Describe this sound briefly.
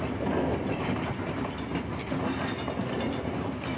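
A train rolling along track, its wheels clicking over the rail joints.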